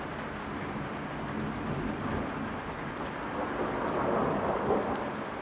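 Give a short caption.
Heavy rain falling steadily during a thunderstorm, with thunder rumbling.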